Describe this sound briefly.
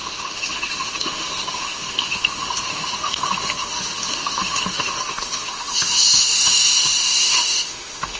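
Underwater scuba breathing.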